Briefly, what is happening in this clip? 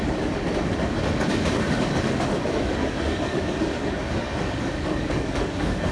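Freight train of covered hopper cars rolling past close by: a steady rumble with wheels clacking over the rail joints.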